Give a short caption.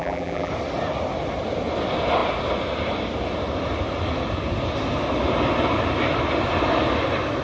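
Military jet engines running overhead, a steady loud rush.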